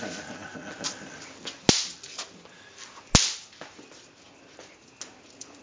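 Throw-down snap poppers (bang snaps) going off on concrete: two sharp cracks about a second and a half apart, with a few fainter clicks between them.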